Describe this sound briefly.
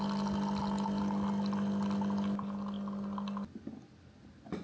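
De'Longhi espresso machine's pump brewing a shot of espresso into a glass mug.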